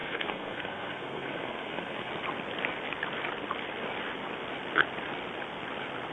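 Raccoon dogs feeding over a steady hiss: faint scattered ticks and snuffles, with one short, louder call about five seconds in.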